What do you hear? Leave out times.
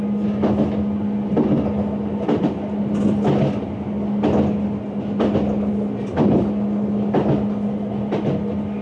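Running sound of a Class 350 Desiro electric multiple unit heard from the cab.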